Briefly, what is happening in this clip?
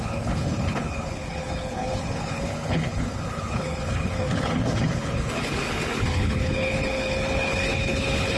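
JCB 3DX backhoe loader's diesel engine running under load while the backhoe arm digs.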